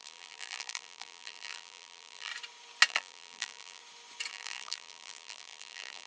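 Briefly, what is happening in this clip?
Scattered light clicks and taps of a hand screwdriver and small screws on the cooktop's sheet-metal bottom cover as the screws are started loosely.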